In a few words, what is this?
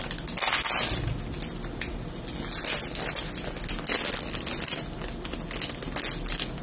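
plastic packet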